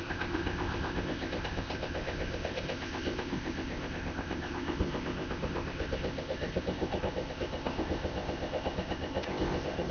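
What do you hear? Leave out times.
2010 Jeep Wrangler JKU running in gear on jack stands, its rear drivetrain making a repeating whir-whir noise like an old train over the engine. It could be bearings, in the owner's view, since the rear differential gears show no metal flakes and the driveshaft has no play.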